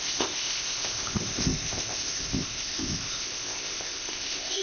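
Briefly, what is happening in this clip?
Cauliflower florets and finely chopped onions frying in hot oil in a pan: a steady sizzle, with a few soft knocks from a spatula stirring them.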